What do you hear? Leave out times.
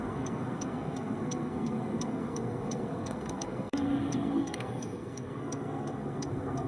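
Steady road noise from traffic on the highway, swelling a few times as vehicles pass, with a faint regular ticking over it.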